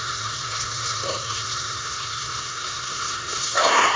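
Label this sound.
water spray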